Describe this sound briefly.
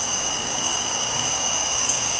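Insect chorus: a steady high-pitched trill with faint scattered clicks.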